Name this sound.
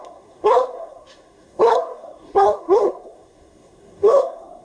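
dog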